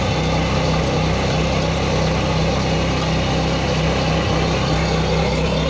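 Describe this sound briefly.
Walk-behind power tiller's 7 HP engine running under load while its standard rotary blades churn through grassy soil.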